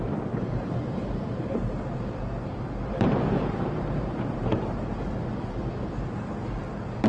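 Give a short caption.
Aerial firework shells bursting in the distance.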